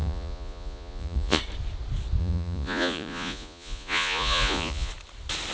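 Canvas tent fabric being handled and fastened: rustling over a low rumble, with one sharp click a little under one and a half seconds in. In the second half come two short wavering pitched sounds that rise and fall, then more rustling of fabric.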